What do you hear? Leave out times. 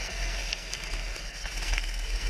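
Racing kart engine heard from an onboard camera while lapping a wet track, its loudness rising and falling with the throttle.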